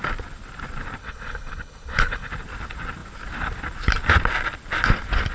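Irregular crunching steps and sharp knocks on a sand flat strewn with shells and gravel, as someone walks across it.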